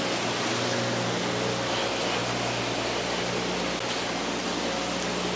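Aquarium aeration and pumps: a steady rushing hiss of air-stone bubbles and moving water with a constant low hum underneath.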